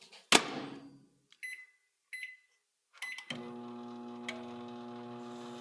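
Panasonic microwave oven: the door shuts with a thud, a few keypad beeps follow, then the oven starts and runs with a steady hum.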